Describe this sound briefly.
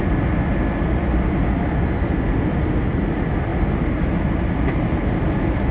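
Jet airliner cabin noise during the descent: a steady roar of the turbofan engines and the airflow past the fuselage, with a faint steady whine above it.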